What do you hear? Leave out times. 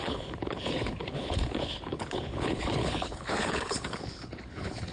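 Footsteps of someone walking on a dirt trail with leaf litter and twigs.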